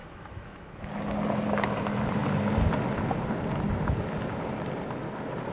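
Toyota Tacoma pickup truck driving on a dirt road: steady engine hum with tyre and road noise, coming in suddenly about half a second in.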